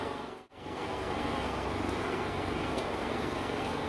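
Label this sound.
generator engine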